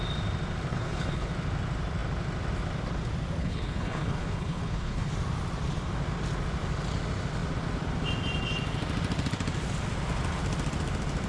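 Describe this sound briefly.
City road traffic: a steady low rumble of engines and tyres.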